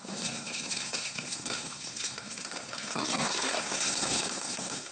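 Tyres of a small pedal bike crunching over a dirt and leaf-litter trail, with scattered clicks and rattles from the bike, louder as it rides close past about three seconds in.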